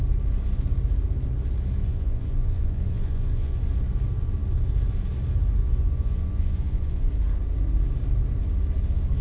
stromboli, aliscafo to salina - engine vibrations
the aliscafos are very fast, but they sound as if they would crash within the next minute